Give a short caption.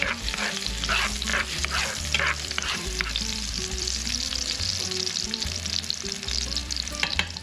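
Chopped garlic sizzling as it sautés in hot oil in a frying pan, stirred with a spatula that scrapes and taps against the pan over and over.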